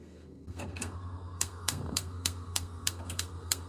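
Gas hob burner being lit: the spark igniter clicks about three times a second, nine or so sharp clicks, over a low steady hum that starts just before.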